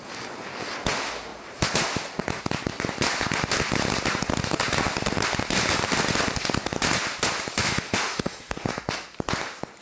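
A ground chakri spinning and hissing as it sprays sparks; from about half a second in, the ring of bijli firecrackers around it starts bursting, a rapid, dense string of sharp bangs over the continuing hiss.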